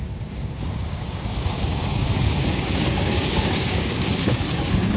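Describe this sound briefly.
Sasara densha snow-sweeper tram passing close, its spinning bamboo brooms sweeping snow off the tracks with a rushing hiss over the rumble of the car.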